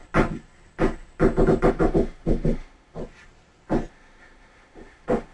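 Dry-erase marker squeaking and scraping on a whiteboard in quick short strokes while handwriting words. There is a pause a little over three seconds in, then a few more strokes near the end.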